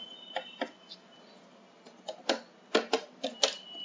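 Small clicks and taps of hands handling parts and cables on the sheet-metal back of an LED TV panel while the screen board is fitted: a couple of light taps early, then a quicker run of sharper clicks in the second half.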